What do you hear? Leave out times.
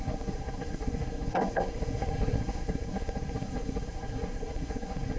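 A steady low hum runs throughout.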